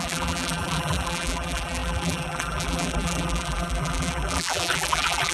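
A small bass is tossed back into the shallow lake water, making one short, loud splash about five seconds in over a steady low hiss.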